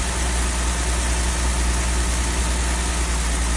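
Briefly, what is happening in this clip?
Dodge A100's slant-six engine idling steadily on its freshly rebuilt Carter BBS carburetor, air cleaner off.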